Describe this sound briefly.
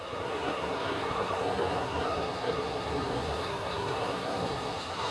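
Dhaka Metro Rail electric train with its motor whine falling in pitch as it slows.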